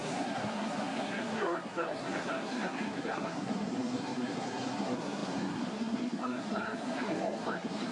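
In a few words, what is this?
race car engine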